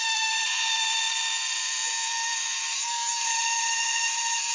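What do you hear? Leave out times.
Orbital sander running steadily with a high-pitched motor whine, sanding leftover window-seal residue off the metal window opening.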